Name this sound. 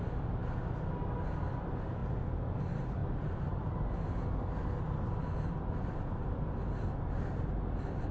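motorcycle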